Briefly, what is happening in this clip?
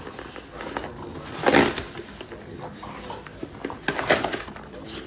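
French bulldogs tearing and chewing a cardboard box, the cardboard ripping and crackling in irregular bursts.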